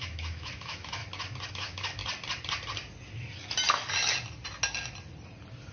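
A spoon stirring in a cup of thick guava juice, clinking quickly and repeatedly against the cup's sides, with a louder clatter about three and a half seconds in.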